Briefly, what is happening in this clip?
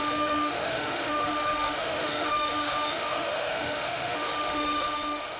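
CNC router spindle running at a steady whine while it cuts into a wooden pillar turning on the machine's rotary axis.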